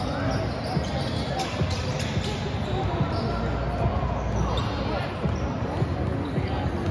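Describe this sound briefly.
Basketball game sounds in a large echoing gym: a basketball bouncing on the court amid the shouts and chatter of players and spectators.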